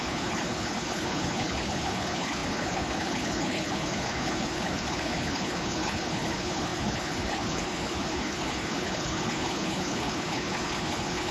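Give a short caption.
A CNC lathe is running, with the spindle turning a metal workpiece under flowing coolant, giving a steady machine noise with a hum.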